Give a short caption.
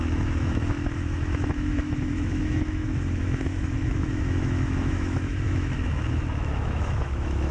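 Rally motorcycle's engine running as the bike is ridden along rough tracks. The engine note rises and falls with the throttle.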